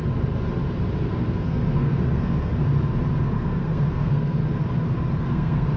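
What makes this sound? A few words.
boat engine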